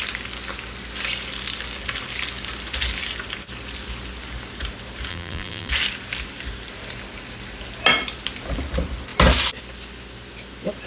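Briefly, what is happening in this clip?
Thick-cut bacon frying on the ribbed plate of an electric panini grill on high heat.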